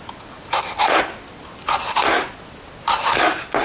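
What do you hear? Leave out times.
Kitchen knife slicing a green bell pepper into strips on a wooden cutting board: a crisp knock of the blade on the board with each cut.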